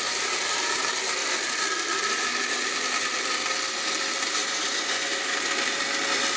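Havells mixer grinder running at full speed, its stainless-steel jar dry-grinding pulses into fine besan (gram flour), with a steady, unbroken whir.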